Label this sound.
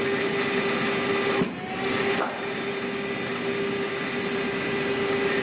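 bowling machine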